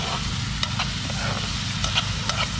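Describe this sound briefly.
Food frying in a pan with a steady sizzle, while a utensil stirs and scrapes against the pan in irregular clicks and scrapes.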